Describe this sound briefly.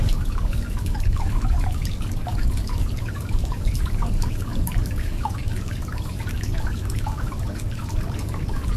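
Shallow stream trickling and babbling over a pebble bed close to the microphone: a steady flow with many small plinks and splashes.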